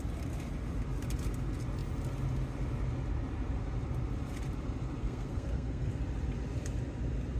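Car running at low speed while creeping forward, heard from inside the cabin as a steady low engine and road rumble, with a few faint clicks.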